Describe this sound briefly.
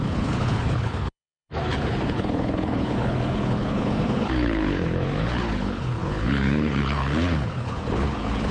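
Enduro dirt bike engine revving up and down over and over as the bike is ridden.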